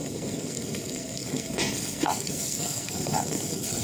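Julienned carrots sizzling as they stir-fry in oil in a nonstick wok-style pan, stirred with a wooden spatula. There are two short knocks of the spatula against the pan about two seconds in.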